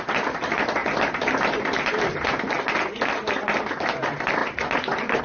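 Audience applauding: many hands clapping together in a dense, even patter.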